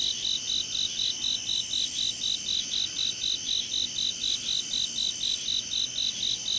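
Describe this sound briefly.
Night insect chorus: crickets chirping in a fast, even rhythm over a steady high trill.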